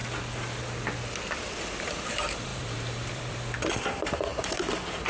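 Metal tools and engine parts clinking and rattling in quick succession, starting about two-thirds of the way in. Before that, a steady low hum is heard twice.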